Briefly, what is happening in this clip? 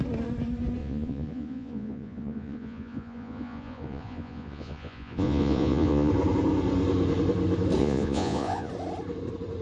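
IndyCar's twin-turbo V6 running at a steady pitch and fading as the car goes away on track. After a cut it runs steadily in the pits with the clatter and knocks of pit-stop work.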